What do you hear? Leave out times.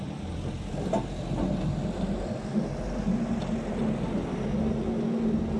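Diesel engines of a Case backhoe loader and a Cat 950H wheel loader running while plowing snow.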